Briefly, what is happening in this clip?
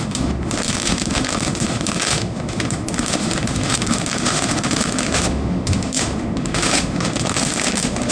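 Clear cellophane bag crinkling and crackling unevenly as it is handled and pens are slipped into it.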